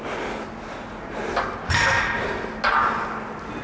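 A lifter's hard, gasping breath about two seconds in, after an exhausting set of barbell squats. Just before three seconds comes a sharp metallic clank of the loaded barbell in the squat rack, with a short ring.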